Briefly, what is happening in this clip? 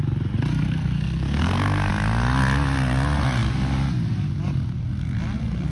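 Motocross motorcycle engines revving and running in several short edited clips, their pitch rising and falling.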